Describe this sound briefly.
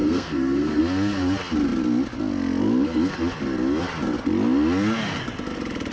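KTM EXC 300 single-cylinder two-stroke dirt bike engine, revved up and down over and over as it is ridden on an off-road trail.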